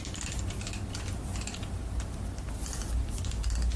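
A run of light, irregular clicks and taps close to the microphone, like handling noise.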